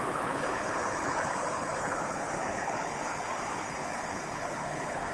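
Bernzomatic TS8000 gas torch with a Searzall attachment burning: it comes on suddenly at the start and then runs with a steady, even hiss of the flame.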